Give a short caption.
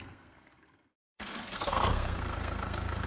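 Tractor engine running steadily, with a few light clicks.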